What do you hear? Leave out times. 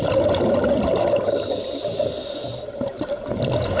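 Scuba diver breathing through a regulator underwater: a drawn inhale.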